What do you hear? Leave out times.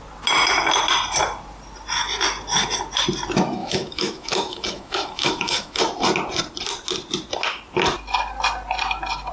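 Small steel parts of an old nail gun clicking and clinking as they are handled and fitted together by hand.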